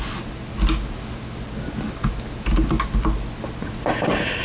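Computer keyboard being typed on: scattered single keystrokes with pauses, then a quick run of several keys around the middle and a few more near the end.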